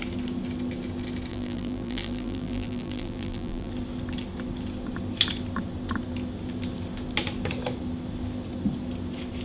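Scattered light clicks and knocks of a pneumatic sander and its vacuum and air hoses being handled, the tool not running, over a faint steady hum. The sharpest click comes about five and a half seconds in, with a few more shortly after.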